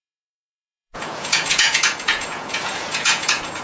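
After about a second of silence, a handful of light metallic clinks and clanks from steel tubing being worked in a hand-wheel tube roller.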